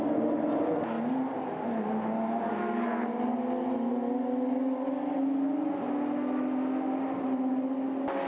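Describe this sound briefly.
Several GT race cars' engines running hard, the engine notes rising and falling as they accelerate and change gear, with a few abrupt changes in pitch.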